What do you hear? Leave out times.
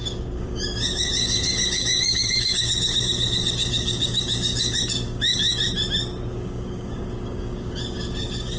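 Merlin giving its rapid, laughing 'ki-ki-ki' chatter: long runs of quickly repeated shrill notes.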